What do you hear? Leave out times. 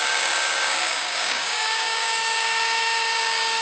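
Bosch rotary hammer drill boring into a limestone block, running steadily with a high motor whine.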